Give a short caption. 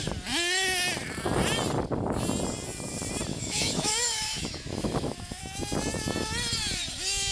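Nitro engines of HPI Trophy Truggy 4.6 radio-controlled trucks, small two-stroke glow-fuel engines, screaming at high pitch and revving up and down over and over as the throttle is worked. More than one engine is sometimes heard at once, their pitches overlapping.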